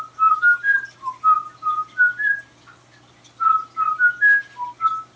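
A man whistling a short tune up at a pet cockatiel: two phrases of short, clear notes stepping up and down in pitch, with a pause of about a second between them.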